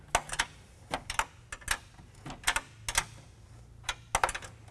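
A 7 mm wrench tightening small nuts onto the grille's studs and brackets: sharp metallic clicks in short runs of two or three, with short pauses between strokes.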